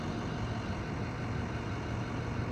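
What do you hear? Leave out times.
International VT365 6.0-litre turbo-diesel V8 idling steadily, heard from inside the truck's cab.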